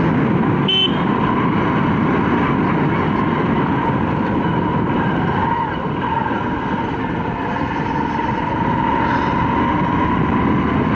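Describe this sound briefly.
Motorcycle running at road speed, the engine and rush of air steady underneath, with a few short horn toots.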